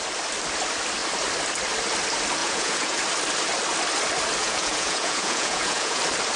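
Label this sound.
stream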